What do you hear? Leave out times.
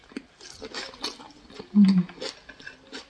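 Close-up mouth sounds of biting and chewing grilled skewered Filipino barbecue meat: faint, wet chewing clicks.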